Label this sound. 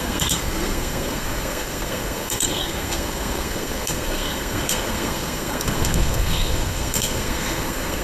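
computer mouse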